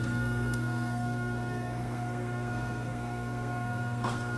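The hydraulic power unit of a Scotchman 50-ton ironworker switches on and runs. Its electric motor and pump start abruptly and settle into a steady hum with a few fixed tones, and a faint click comes near the end.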